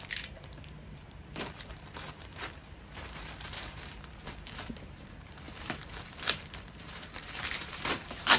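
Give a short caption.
Plastic parcel wrapping crinkling and tearing as a taped poly mailer bag is pulled open and its contents unpacked, in irregular crackles and snaps.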